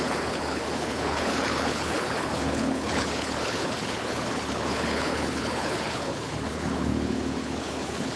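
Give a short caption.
Large motor yachts running past at speed.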